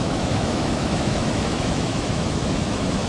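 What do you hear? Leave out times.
Ocean surf.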